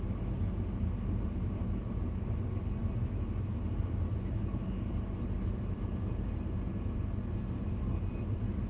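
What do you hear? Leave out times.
Steady running noise in the driver's cab of an NS VIRM double-deck electric train under way: an even low rumble of wheels on rail with a steady hum, and a few faint clicks.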